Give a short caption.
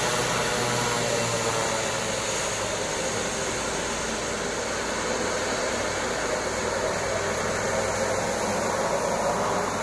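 Let L-410 twin-turboprop's engines and propellers running steadily as the aircraft taxis and turns around at the top of the runway before takeoff.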